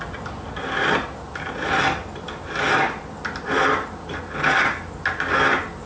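A hand file rasping the edge of a silver spoon held against a wooden bench pin, in slow even strokes about one a second.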